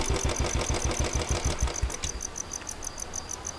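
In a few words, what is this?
motorcycle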